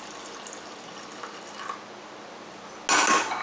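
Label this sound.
coffee pot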